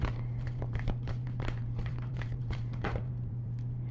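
A tarot deck being shuffled overhand by hand: an irregular patter of soft card clicks and slides, with one sharper snap about three seconds in. A steady low hum runs underneath.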